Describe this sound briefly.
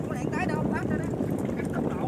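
Fishing boat's engine running with a steady low drone, with scattered short light slaps on top and faint voices.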